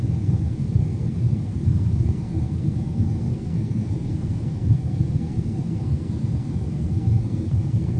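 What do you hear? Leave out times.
Steady low rumble of an airliner's jet engines and rushing air heard inside the passenger cabin while the plane climbs after take-off.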